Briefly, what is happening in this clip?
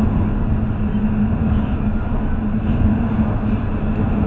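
Double-stack intermodal well cars rolling past close by.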